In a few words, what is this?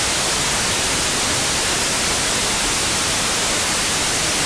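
static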